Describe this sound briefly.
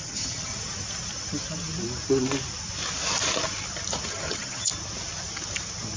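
Steady, unbroken high-pitched drone of insects.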